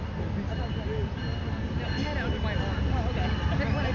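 Indistinct voices of people talking over a steady low rumble, with a thin steady high tone starting about a second in.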